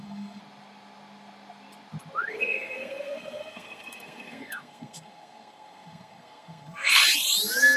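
CNC router's stepper motors whining through a rapid move: the pitch rises, holds high for about two seconds, then falls away. About 6.5 s in, a motor starts up with a loud rush and settles into a steady high whine, most likely the router spindle spinning up for the next cut on the rotary-axis wooden box call blank.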